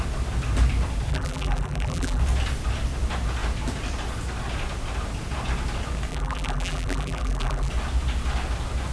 Cardener Street, Barcelona, España - Morning rain
Morning rain recorded with binaural mics stuck into a window.